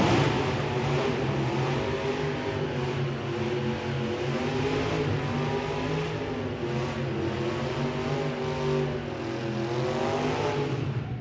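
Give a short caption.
Hot rod's engine revving hard during a burnout while its rear tires spin.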